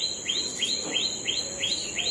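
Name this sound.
bird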